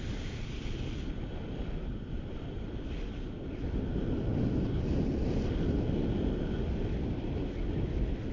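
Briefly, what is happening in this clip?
Wind buffeting the microphone of a selfie-stick camera in tandem paraglider flight.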